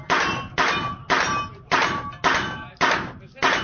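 Luvo LA-15 9×19 mm AR-style carbine firing a steady string of single shots, about two a second and seven in all, each echoing off the walls of an indoor range.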